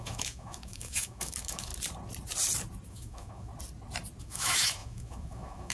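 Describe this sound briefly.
Frosted plastic sleeve crinkling as hands pull it open and slide the glasses out.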